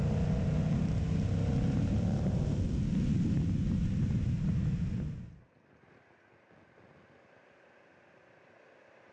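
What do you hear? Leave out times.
Adventure motorcycle riding down a gravel road, with heavy wind rumble on the microphone over the engine note.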